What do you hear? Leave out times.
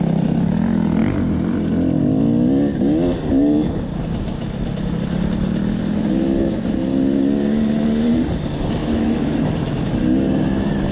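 KTM 300 XC single-cylinder two-stroke dirt bike engine being ridden on a trail, its pitch rising and falling over and over with the throttle.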